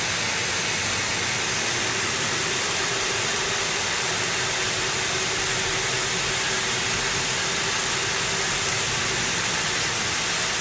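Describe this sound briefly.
Steady cabin noise of a car driving slowly on a packed-sand road: an even rush of tyre, engine and air noise heard from inside the car.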